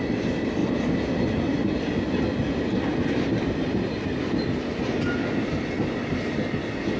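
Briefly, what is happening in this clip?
Freight train of empty two-deck car-transporter wagons rolling steadily past at close range, its wheels running and clattering over the rails, with a faint steady high-pitched wheel squeal above the rumble.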